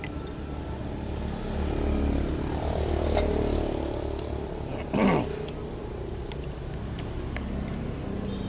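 Road traffic with motorbike engines, swelling as a vehicle passes, with an engine note falling in pitch about two and a half seconds in. Spoons click against bowls, and a short loud sound that drops sharply in pitch comes about halfway through.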